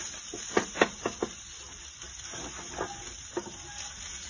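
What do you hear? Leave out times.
A picada of garlic, toasted almonds, bread and tomato sizzling as it fries in a little oil in a wide shallow pan. A wooden spatula scrapes and taps the pan as it is stirred.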